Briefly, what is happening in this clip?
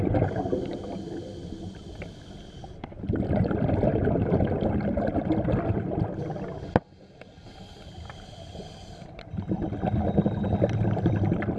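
Scuba diver's regulator breathing heard underwater: a hissing inhale.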